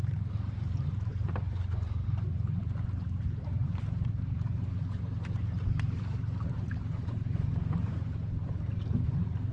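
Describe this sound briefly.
Boat motor idling with a steady low hum.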